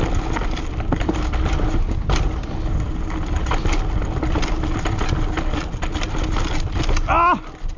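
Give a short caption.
Mountain bike rolling fast down a rough dirt trail: tyre noise over dirt and leaves, with the chain and frame rattling and many short knocks as the bike hits bumps and roots. Heavy wind on the microphone runs under it, along with a steady low hum.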